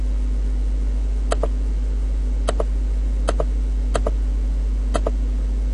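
Computer mouse button clicking, about seven faint clicks spaced roughly a second apart, each a quick press-and-release pair, as layer buttons are clicked one at a time.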